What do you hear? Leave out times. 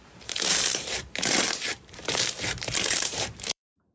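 Clear bubble-bead slime squeezed and kneaded by hand.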